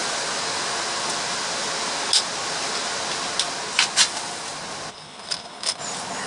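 Sharp plastic clicks as a small screwdriver pries the latches of a Fiat Albea engine ECU wiring-harness connector and its inner pin block snaps free: one loud click about two seconds in, then three smaller ones over the next two seconds, over a steady hiss.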